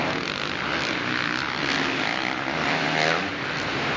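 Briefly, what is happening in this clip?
Motocross bike engines, a Kawasaki among them, revving hard and backing off again and again, the pitch rising and falling as the bikes take the jumps and turns of the dirt track.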